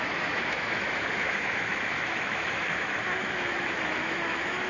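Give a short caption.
Stream water rushing and splashing over rocks, heard up close as a steady rushing noise.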